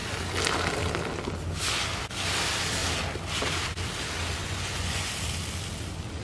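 Soapy kitchen sponges squeezed and wrung in a sink full of suds: wet squelching and fizzing foam with water running out, coming in several swells. A low steady hum runs underneath.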